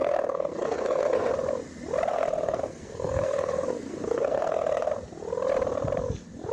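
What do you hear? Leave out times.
Bamboo sendaren (Javanese kite hummers, bows strung with a ribbon) swung by hand through the air, their ribbons humming.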